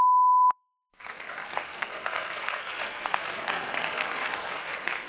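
A loud, steady beep tone for about a second, then after a short gap a crowd applauding and cheering.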